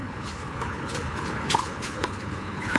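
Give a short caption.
Handball rally: the small rubber ball slapped by hand and smacking off the concrete wall and court, about eight sharp, uneven smacks over a steady background hum.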